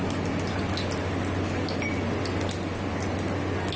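Cooking oil heating in a small pan on a lit gas burner for tempering: a steady hiss with scattered faint ticks and crackles over a low hum.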